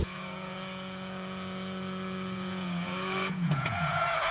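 Drift car's engine held at steady high revs through a slide, the revs falling about three and a half seconds in, with tyre squeal near the end.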